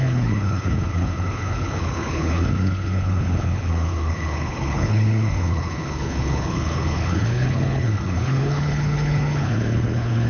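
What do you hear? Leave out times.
The HP server fans of an RC hovercraft whining loudly and steadily, their pitch rising and falling over and over as the throttle is worked.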